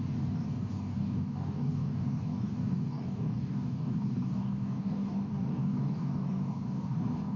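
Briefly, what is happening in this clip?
Bald eaglet wheezing.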